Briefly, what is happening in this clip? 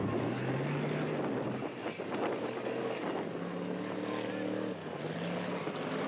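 Mega truck engine racing hard, revs climbing and dropping again and again as it throttles and shifts.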